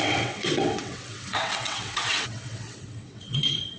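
Cumin seeds hitting hot oil in a nonstick pan and sizzling in short hissy bursts, loudest as they go in at the start. A brief clink comes near the end.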